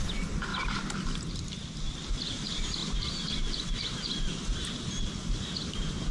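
A small bird calling in a quick run of short, high chirps, pausing and chirping again near the end, over a steady low rumble of wind on the microphone.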